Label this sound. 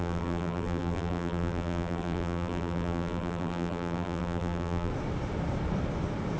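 welder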